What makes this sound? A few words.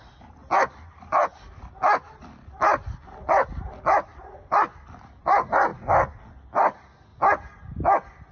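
dog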